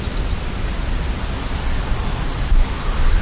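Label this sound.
wind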